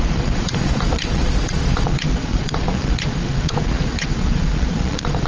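Sharp clicks at a steady, even pace of about two a second, starting about half a second in, with a few fainter clicks between them, over a low steady hum.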